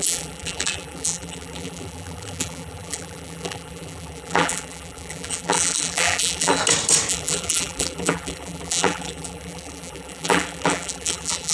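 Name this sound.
metal hardware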